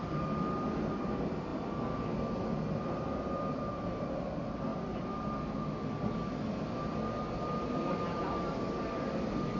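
Windsor Karcher Lightning battery burnisher running steadily, its high-speed 3M burnishing pad spinning on vinyl composition tile to restore the shine. It gives a constant whine over a dense rushing motor noise.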